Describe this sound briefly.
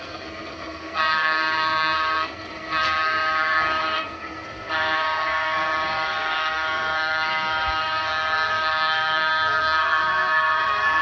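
Sound decoder in an HO-scale Athearn Genesis FP7 model diesel locomotive playing a steady diesel engine drone.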